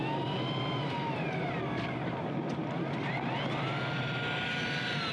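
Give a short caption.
Daiwa electric fishing reel's motor whining as it winds line in under load.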